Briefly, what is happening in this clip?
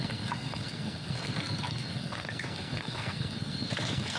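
Wood fire crackling in a metal fire can.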